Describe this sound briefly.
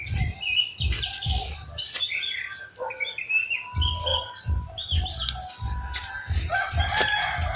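Small birds chirping in many short, quick calls.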